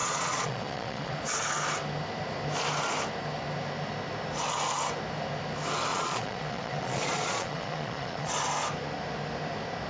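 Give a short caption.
Aerosol can of whipped topping squirting out dollops of whipped cream.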